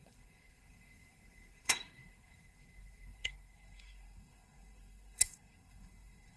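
A mug and saucer clinking: three sharp clinks of china, about two, three and a half and five and a half seconds in, the first and last the loudest, the first as the mug is set down on its saucer. A low hum underneath.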